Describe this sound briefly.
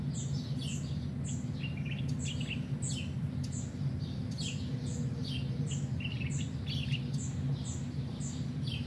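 Small birds chirping, many short high calls in quick succession, over a steady low rumble.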